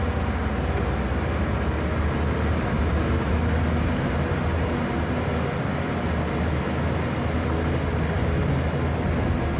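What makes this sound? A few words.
diesel engine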